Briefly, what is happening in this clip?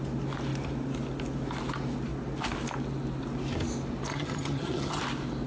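Scattered light clicks and ticks of a plastic fork against a clear plastic salad container as lettuce is forked and picked at, over a steady low hum.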